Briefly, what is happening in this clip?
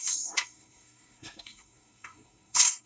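Paper rustling and scraping as a folded sheet of cardstock is handled and pressed flat by hand on a cutting mat, in irregular bursts.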